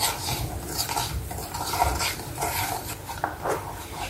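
Wooden spoon stirring cocoa, cornstarch and sugar into milk in a stainless steel saucepan: faint repeated scraping and swishing strokes, about two or three a second, as the spoon rubs the bottom and sides of the pan.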